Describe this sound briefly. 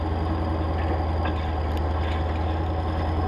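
Kirovets K700-A tractor's V8 diesel engine running steadily under load while it pulls a disc harrow through the field.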